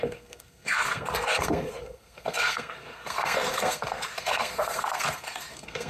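A paperback picture book being handled and opened: soft rustling and scraping of its cover and pages in short irregular spells, with a light knock about one and a half seconds in.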